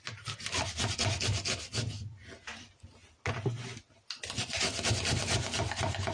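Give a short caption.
A clove of fresh garlic rubbed back and forth on a small hand grater: rapid rasping strokes in long bouts, broken by short pauses.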